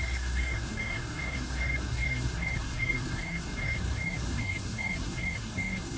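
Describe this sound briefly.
Low, steady droning tones of a meditation-frequency track.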